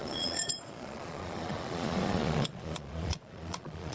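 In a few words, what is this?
metal tool on rock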